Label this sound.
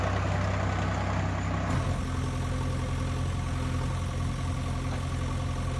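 engine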